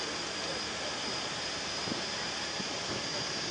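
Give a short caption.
Boat motor running steadily under way: a continuous engine noise with a thin, steady high whine over it.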